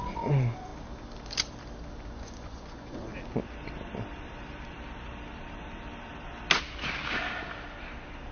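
A man laughs at the start, then a 12-gauge shotgun fires a slug about three-quarters of the way through: one sharp crack followed by a rolling echo.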